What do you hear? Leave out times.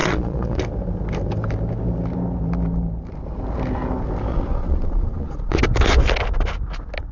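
Crackling, rustling wind and handling noise on the phone's microphone over a low rumble.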